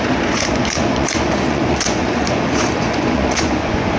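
Layers of a plastic 3x3 Rubik's cube being turned by hand, giving a series of short, sharp clicks at irregular spacing, about six in a few seconds.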